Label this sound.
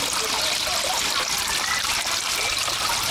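waterfall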